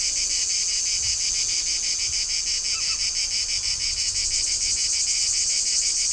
quarry, Marušići, Croatia - void voices - oak grove - high summer
hot afternoon, cicadas, rabbit, high grass, dry leaves, distant thunder
19 July 2013